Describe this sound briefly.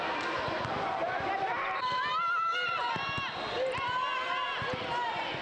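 A basketball bouncing repeatedly on a hardwood gym floor, with voices of players and spectators throughout.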